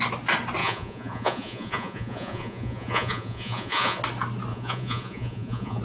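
Light plastic clicks and knocks of play-kitchen toy pieces being handled, the sharpest about four seconds in, over a faint steady hum.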